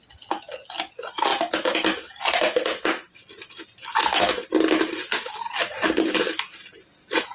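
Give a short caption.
Biting and chewing blocks of carbonated ice, close-up crunching and crackling.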